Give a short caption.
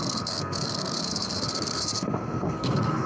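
Wind rumbling and buffeting on a phone's microphone while moving outdoors.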